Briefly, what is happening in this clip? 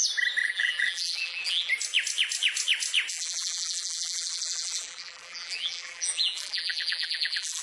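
Songbirds singing: phrase after phrase of fast trills and chirps.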